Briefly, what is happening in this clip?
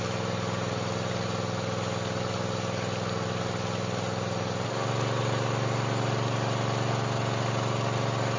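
Small engine driving a water pump, running steadily to force water down the drill pipe of a hand-turned bored well.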